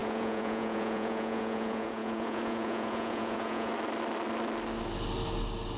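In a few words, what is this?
aircraft engine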